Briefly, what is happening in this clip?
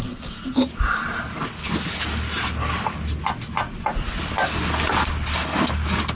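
Hand-tool and parts-handling sounds in a diesel engine bay: scattered small metal clicks and taps.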